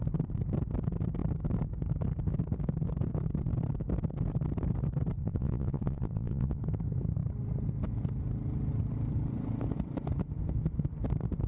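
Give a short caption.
Royal Enfield Scram 411's single-cylinder engine running steadily at an even speed while riding.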